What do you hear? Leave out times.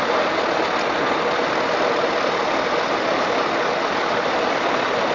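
Metal lathe running, its cutting tool taking a facing cut across a spinning metal disc held in the chuck: a steady machining noise.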